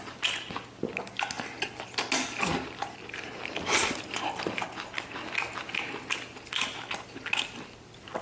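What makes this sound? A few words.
person eating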